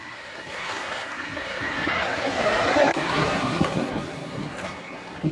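Shovel and hoe scraping and scooping through a pile of dry cement mix on a concrete floor, loudest about two and a half seconds in, with a couple of sharp scrape-knocks near the end.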